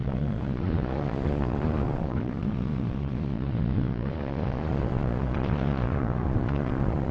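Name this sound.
wind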